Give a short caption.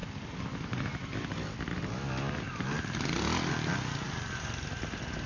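Trials motorcycle engines revving up and falling back again and again, throttle blips of the kind used to lift the front wheel into a wheelie.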